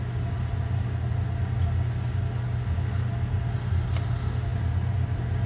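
Electric sewing machine running steadily, stitching the sleeve seam round, with a single sharp click about three and a half seconds in.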